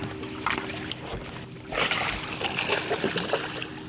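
Water splashing and sloshing as a landing net is scooped through the water beside a boat and bass thrash in it, with a sharp knock early on and a faint steady hum underneath.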